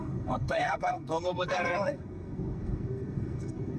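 Steady low rumble of a car on the move, heard from inside the cabin: engine and road noise. A voice talks over it for about the first two seconds, then the rumble goes on alone.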